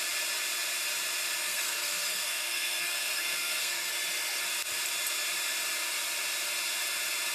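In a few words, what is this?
TIG welder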